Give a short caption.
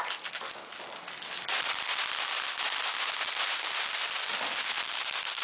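Plastic wrapper of a graham-cracker sleeve crinkling, close up.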